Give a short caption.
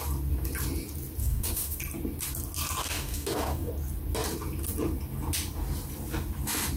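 A person biting and chewing fried chicken: irregular wet smacks and crunchy clicks of eating.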